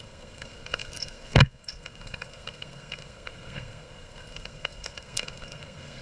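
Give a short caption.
Climbing gear on a harness rack clinking and rattling in scattered small clicks as a climber moves on rock.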